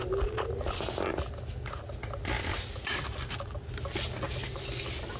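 Metal mini bike brake parts being handled: light clinks and rattles, with one sharp click about three seconds in.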